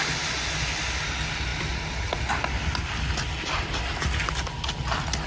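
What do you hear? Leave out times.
Ready-mix concrete truck running with a steady low rumble while concrete rakes and shovels work the wet concrete.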